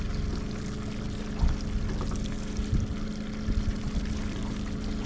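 Outboard motor of a fishing boat running steadily at trolling speed, with water splashing and lapping at the hull and a few dull knocks.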